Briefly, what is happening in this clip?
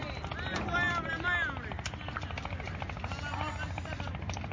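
A large flock of domestic pigeons flying close overhead, their wings fluttering and clapping in a fast, uneven stream of small clicks.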